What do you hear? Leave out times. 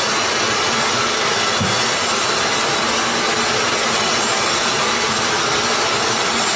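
Vacuum cleaner running steadily, its nozzle drawn over a cat's fur as the cat is vacuumed.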